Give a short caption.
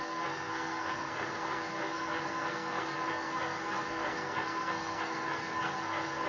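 Milling machine spindle running steadily with a piloted cutter on power quill feed, cutting a valve seat insert recess into a cast-iron A-series cylinder head.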